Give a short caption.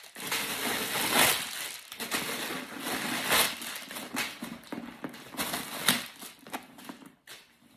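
Louis Vuitton monogram canvas backpack being handled and opened: irregular rustling and scraping of the canvas and lining as hands work inside it, with a few louder scrapes.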